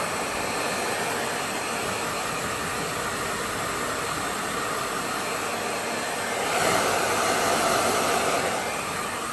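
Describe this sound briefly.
Hair dryer running steadily while a puppy is dried after its bath.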